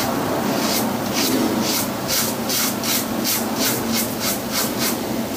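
Gillette Fat Handle Tech safety razor scraping through lathered stubble on the chin and neck in short, faint strokes, about three a second, with a brief pause near the end. A mild, forgiving razor cutting whiskers smoothly.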